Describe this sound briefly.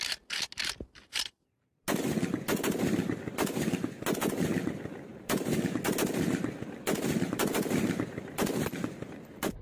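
Steel-bodied AK-47 rifle (7.62×39 mm) firing.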